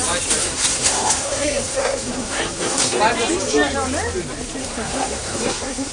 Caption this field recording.
a walk around the market, the city, the country & me: november 19, 2010